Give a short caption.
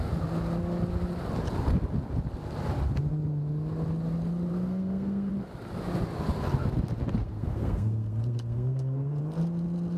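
Triumph GTR5's engine under hard use on an autocross run, revving up and dropping back again and again as the car accelerates between cones and lifts off for the turns.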